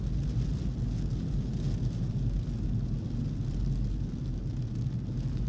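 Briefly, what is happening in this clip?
Car driving on a wet road, heard from inside the cabin: a steady low rumble of engine and tyres, with a fainter hiss of tyres on wet asphalt.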